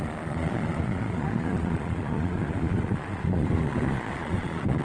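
Wind buffeting a phone's microphone in gusts over the steady wash of surf breaking on a sandy beach.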